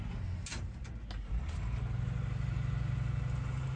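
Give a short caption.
Engine of a loaded grain truck running under load, heard from inside the cab.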